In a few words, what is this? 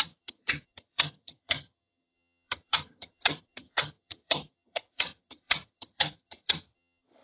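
magnetic balls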